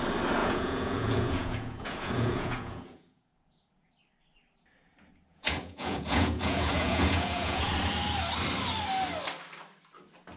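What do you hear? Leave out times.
DeWalt cordless drill with a long bit boring through cement-board siding into a thick wooden wall.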